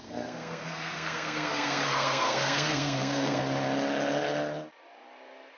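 1975 Fiat 127 Group 2 rally car's 903 cc four-cylinder engine running hard at high revs as the car drives fast past and through a tarmac corner, growing louder, with tyre noise. The sound drops away abruptly about four and a half seconds in to a much quieter engine hum.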